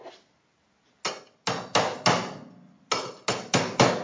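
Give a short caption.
A hand tool striking a steel electrical box over and over, in quick clusters of sharp metallic taps with short pauses between.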